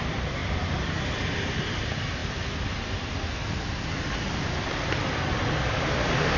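City street traffic with a steady low rumble, and one vehicle passing louder near the end.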